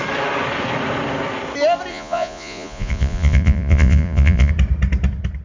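A cat meowing: one longer call, then two short ones. About two and a half seconds in, a loud, uneven low rumble of rapid pulses takes over and cuts off abruptly at the end.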